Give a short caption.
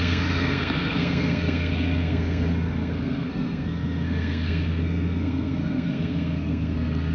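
Claas Jaguar 970 self-propelled forage harvester running under load as it chops maize with its Orbis 750 header.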